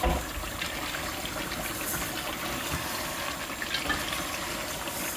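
Meat curry bubbling at a simmer in an enamel pot while a wooden spoon stirs it. There is a sharp knock a little under half a second in.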